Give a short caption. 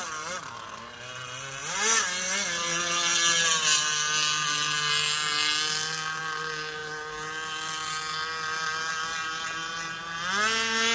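Pro Boat Shockwave 55 SS radio-controlled speedboat running at speed.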